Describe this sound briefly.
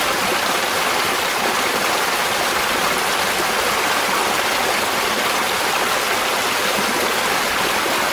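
Rapid, turbulent water of a small river rushing and splashing, recorded close up: a steady, unbroken rush with no change in level.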